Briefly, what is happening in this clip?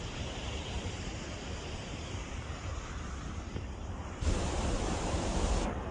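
Steady rushing of water from a partly frozen waterfall.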